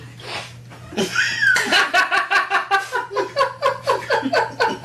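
Several men laughing hard, breaking out about a second in and going on as rapid repeated ha-ha pulses, about five a second.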